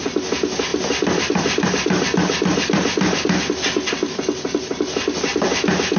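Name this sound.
power hammer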